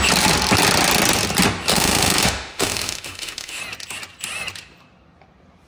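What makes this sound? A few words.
impact wrench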